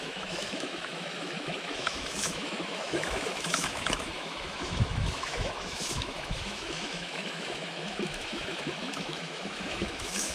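A small, shallow stony stream running over a riffle: a steady rush of water, with a few faint brief swishes and a soft knock about five seconds in.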